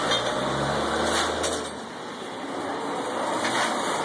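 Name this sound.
drilling rig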